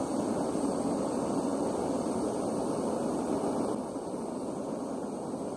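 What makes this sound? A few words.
blowtorch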